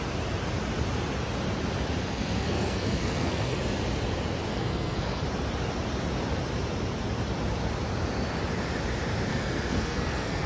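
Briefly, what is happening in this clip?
Two-stroke chainsaw ripping a log lengthwise into planks.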